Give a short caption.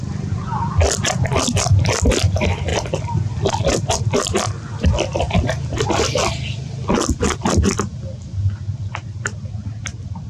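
A long-tailed macaque biting and chewing a crunchy green fruit.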